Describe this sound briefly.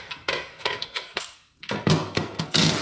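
Workshop tool work on steel parts: a run of sharp metal knocks and clanks.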